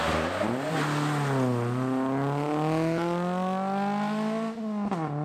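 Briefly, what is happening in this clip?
Rally car engines revving hard on a tarmac street stage. The engine note climbs and drops again and again as the cars accelerate through the gears and slow for corners.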